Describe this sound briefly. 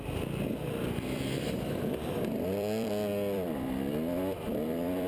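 Off-road motorcycle engine running under changing throttle while riding a trail. Its pitch rises and drops back over and over as it revs up and shifts.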